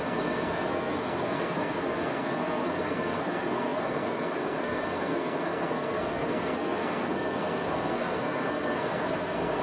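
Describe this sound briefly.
Baby Axelson engine lathe running under power as the tool takes a continuous cut along an aluminum bar, peeling off stringy chips. It makes a loud, steady machine noise with a few steady whining tones.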